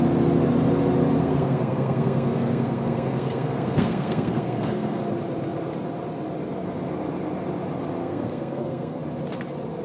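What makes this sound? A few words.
bus engine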